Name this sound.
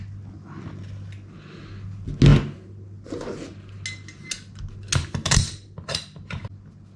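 parts handling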